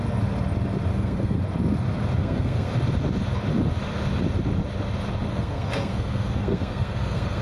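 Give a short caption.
Caterpillar 225 excavator's diesel engine running steadily under load as it digs and swings, with a few sharp knocks through the loading cycle.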